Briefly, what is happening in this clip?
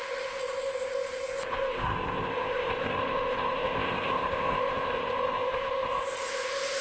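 250-size FPV racing quadcopter in flight.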